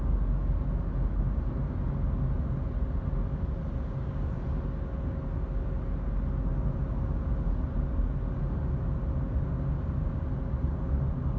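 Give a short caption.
Steady low rumble of road and engine noise inside a moving car's cabin, with a faint steady hum running through it.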